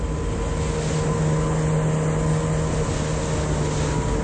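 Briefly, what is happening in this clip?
Outboard motor of an inflatable Zodiac boat running under way.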